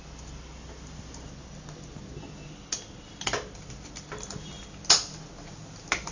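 A handful of scattered sharp plastic clicks and snaps as a thin pointed tool pries at the snap-fit cover panel above a Lenovo G430 laptop's keyboard, the loudest a little over four and a half seconds in.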